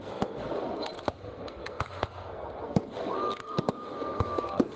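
Fireworks display: aerial shells bursting with a series of sharp bangs over a continuous noisy background, the bangs coming quicker together near the end.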